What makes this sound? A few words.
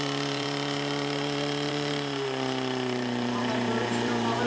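fire pump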